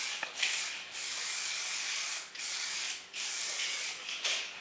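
Aerosol spray-paint can hissing in about six bursts, the longest over a second, with short breaks between, as letters are sprayed onto a wall.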